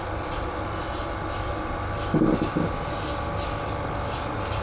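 Film projector running as a countdown leader plays: a steady whir and buzz with faint high ticking about twice a second, and two short low knocks about two and a half seconds in.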